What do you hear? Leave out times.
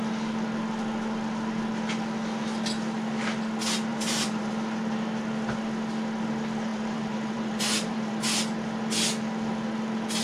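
Aerosol spray-paint can hissing in short bursts as brown paint is sprayed on.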